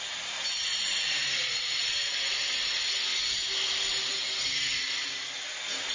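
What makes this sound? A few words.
machine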